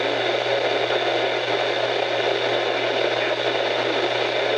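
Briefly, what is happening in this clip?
Midland NOAA weather radio tuned to 162.550 MHz, playing steady static hiss with a low hum underneath.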